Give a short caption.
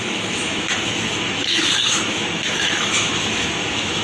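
Metal spoon stirring sugar syrup into thick, wet moong dal halwa in a steel pan.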